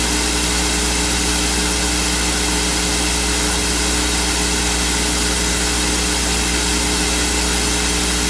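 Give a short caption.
Steady, unchanging hiss from the recording's audio chain, with a low electrical hum and a few faint steady tones underneath; no voice comes through it.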